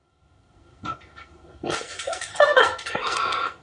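An excited pet dog with the zoomies making short whining noises. A short pitched call comes about two and a half seconds in, followed by a breathy grumble, after a quiet first second.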